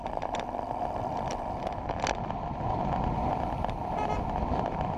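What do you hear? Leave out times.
Wind rushing over the microphone of a bike-mounted camera, with tyre and road rumble, as a road bike rides at speed.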